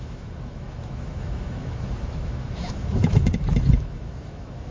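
Car cabin road noise: a low, steady rumble from the engine and tyres on a rough dirt street. About three seconds in, a brief louder burst of sound rises over it for about a second.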